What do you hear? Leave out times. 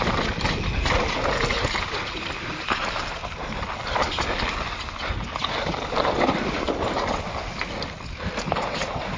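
Mountain bike descending a dry, rocky trail at race speed: tyres crunching and skittering over loose stones and rock, with a continual rapid clatter of the bike jolting over each rock. A low rumble of wind runs on the microphone underneath.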